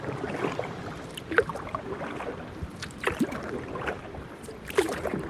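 Canoe paddle strokes on calm water: four strokes about every second and a half, each a splash of the blade with dripping and small trickles of water between them.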